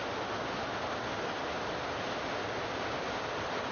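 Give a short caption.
Heavy rain coming down hard, a steady even hiss.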